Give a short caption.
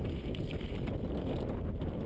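Wind buffeting the microphone over the rumble of mountain bike tyres rolling down a rough dirt singletrack, with frequent knocks and rattles from the bike over bumps.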